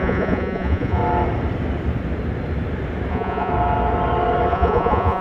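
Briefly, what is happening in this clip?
Horn of an approaching Trinity Railway Express commuter train sounding a chord of several tones.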